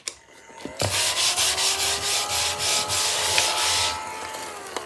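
Small battery-powered desk vacuum switched on about half a second in, running with a steady whine and hiss as it is moved over the mat picking up scratch-card scrapings. Near the end it is switched off and its motor winds down, the whine falling in pitch.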